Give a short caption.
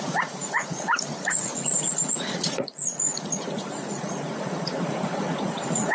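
Mallard ducklings peeping from under the hen on the nest.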